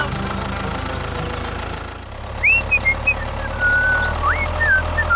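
Tractor engine idling steadily. Starting about halfway through, a few short high whistled chirps and glides play over it.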